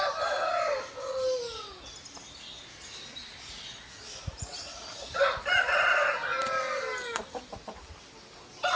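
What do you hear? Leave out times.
Roosters crowing again and again: about six long crows spread through, each dropping in pitch at its tail.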